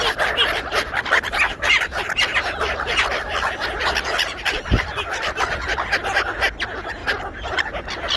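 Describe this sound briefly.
A flock of gulls, ducks and geese calling over one another almost without pause.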